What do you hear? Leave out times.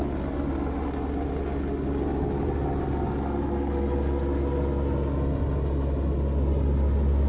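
Medical helicopter's turbine engine and rotor running at a steady loud level.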